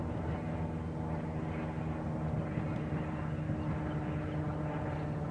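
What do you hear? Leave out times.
Diesel locomotive engine of an approaching Amtrak train, not yet in sight, running with a steady, even drone that holds one pitch.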